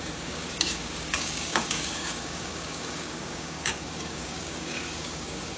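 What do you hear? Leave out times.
Ground beef sizzling in a stainless steel skillet, with a metal spatula scraping and clacking against the pan at irregular moments as the meat is stirred and broken up.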